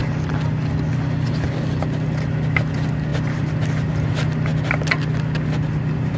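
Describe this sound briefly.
A steady low hum, with light clicks and taps now and then as hands fit a camshaft position sensor into the engine.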